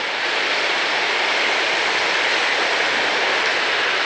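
Steady rush of a swollen river in flood: fast, turbulent floodwater flowing past.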